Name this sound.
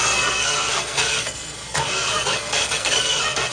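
car engine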